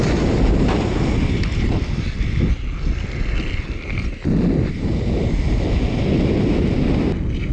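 Rushing wind buffeting the microphone of a camera riding fast with a downhill longboard, mixed with the hiss of urethane wheels rolling over wet asphalt.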